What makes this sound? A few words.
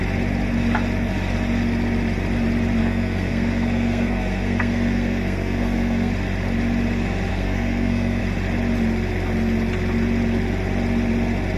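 excavator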